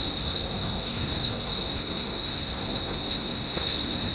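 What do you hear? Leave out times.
Steady, high-pitched night chorus of insects in tropical forest.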